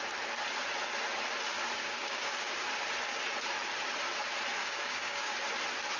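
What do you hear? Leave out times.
Vegetables sizzling as they are stir-fried in a hot wok, a steady frying hiss with a few sharp clicks.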